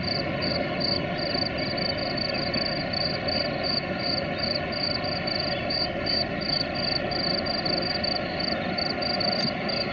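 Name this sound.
crickets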